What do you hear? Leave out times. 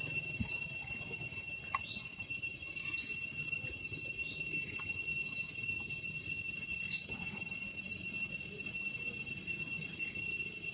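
Forest insects: a steady high-pitched drone.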